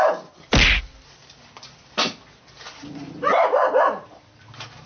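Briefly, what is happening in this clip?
Long-haired dog barking in short bursts, begging for the fries being eaten in front of it.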